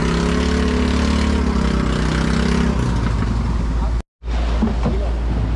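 Boat engine running steadily with a constant low rumble, then a sudden break about three and a half seconds in, after which wind and sea noise take over.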